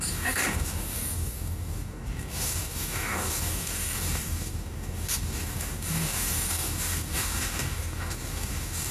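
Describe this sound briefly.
Cutlery being sorted into stainless steel utensil holders, with scattered clinks and rattles.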